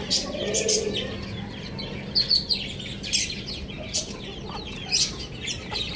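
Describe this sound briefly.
Young roosters clucking softly now and then, among many short, high bird chirps throughout.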